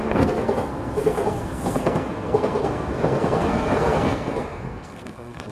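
Metro train noise in an underground station: a steady rumble that dies away near the end.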